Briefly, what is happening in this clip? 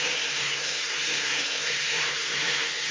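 Rapid back-and-forth rubbing strokes of abrasive worked by hand over a machete's wooden handle.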